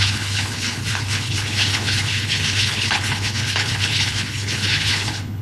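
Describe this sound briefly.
Shaving brush loading from a tin of Omega Via Barberia Fructi shaving soap.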